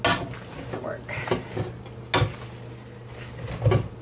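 Metal fork clinking and scraping against a stainless steel bowl as raw ground-meat dog food is mashed and mixed, with three sharper knocks: just after the start, about halfway, and near the end. A steady low hum runs underneath.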